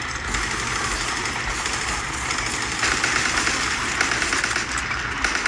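Rapid machine-gun fire, a fast dense rattle of shots, getting louder about two and a half seconds in.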